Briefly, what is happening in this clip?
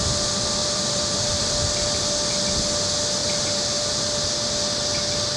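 One bell note from the clock-tower chimes hanging on in a pause between phrases of the tune, over a steady high hiss and a low rumble.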